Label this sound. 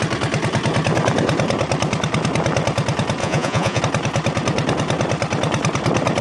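boat engine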